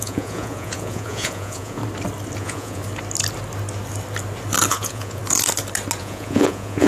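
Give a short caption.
Close-miked mouth sounds of someone eating crisp fried gourami.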